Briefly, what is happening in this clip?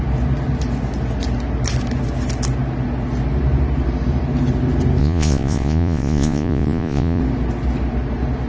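Steady low rumble of background noise, with a few light clicks and taps as trading cards are set into plastic display stands.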